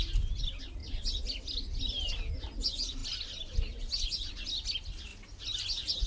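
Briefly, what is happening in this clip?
Many small songbirds chirping in a dense, continuous chorus of quick high calls.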